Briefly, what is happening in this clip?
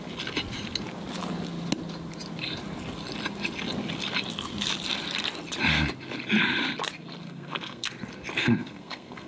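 Close-miked chewing and biting of a mouthful of rice and a piece of fried chicken, with many small, irregular clicks from the mouth.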